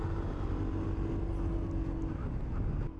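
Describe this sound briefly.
Motorcycle engine running while riding: a steady pitched drone over a low rush of noise.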